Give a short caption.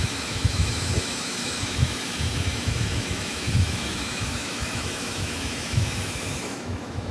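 Glassworking bench torch burning with a steady hiss.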